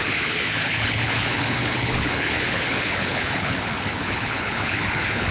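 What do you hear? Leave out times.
Cars driving along a flooded street, their tyres swishing through standing floodwater over a steady wash of water noise.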